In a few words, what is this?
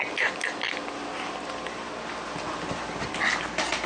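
dog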